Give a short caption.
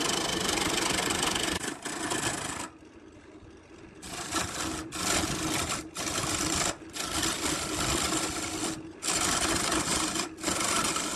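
Wood lathe running while a hand-held gouge cuts into the spinning wood blank: a steady motor hum under the hiss and chatter of the cut. The sound cuts off sharply and comes back many times.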